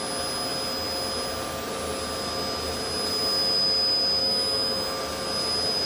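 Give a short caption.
Laser cutting machine running as it cuts a clear acrylic sheet.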